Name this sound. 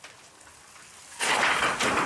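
barn door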